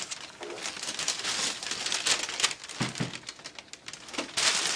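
Heavy-duty plastic bag rustling and crinkling in irregular bursts as it is pulled off from around a laser printer, loudest near the end, with a couple of dull thumps about three seconds in.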